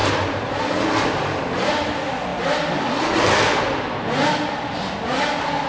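BMW M5 E60's 5.0-litre S85 V10 being revved in a road tunnel: a string of quick throttle blips, each a fast rise and fall in pitch, roughly one a second.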